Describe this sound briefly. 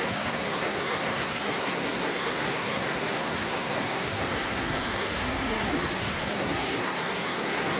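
Waterfall pouring over rock ledges into a pool: a steady, unbroken rush of water.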